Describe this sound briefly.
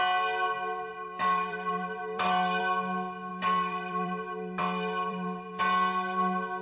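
A single church bell swung full circle (a distesa) and heard close up in the belfry.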